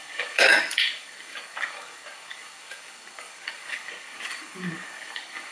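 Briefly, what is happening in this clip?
Metal fork clicking and scraping against a plate while someone eats fries.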